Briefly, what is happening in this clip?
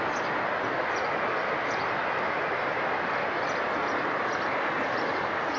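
Steady rushing noise of the Rhine Falls, a large river waterfall, with the water's hiss unchanging throughout.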